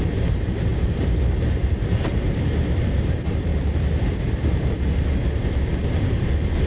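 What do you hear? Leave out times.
Steady low rumble of cabin noise inside a Boeing 747-8 airliner.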